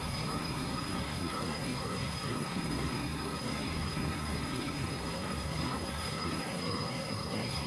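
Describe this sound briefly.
Commercial drum coffee roaster running mid-roast, a steady whir of drum and exhaust blower with a faint steady high whine. The batch is in the browning stage, short of first crack, with the airflow turned up.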